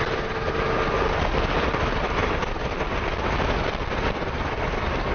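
Yamaha Tracer motorcycle cruising at a steady road speed: a continuous mix of engine and wind noise, steady throughout.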